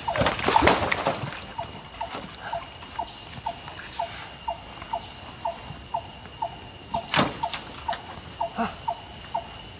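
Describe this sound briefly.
Steady high-pitched chorus of forest insects.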